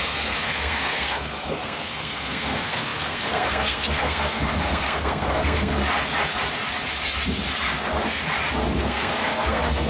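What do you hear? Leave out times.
High-velocity dog dryer blowing air through its hose onto a wet dog's coat: a loud, continuous hiss with a low rumble under it. The loudness swells and dips as the nozzle is moved.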